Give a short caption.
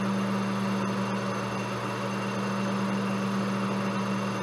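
Large JET metal lathe running, its chuck spinning a steel sleeve.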